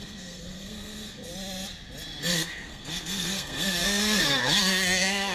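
Several youth mini dirt bikes revving and accelerating hard off the start line. Their engine pitch climbs, with a sudden loud burst about two and a half seconds in, and one bike passes close with a quick dip in pitch about four and a half seconds in.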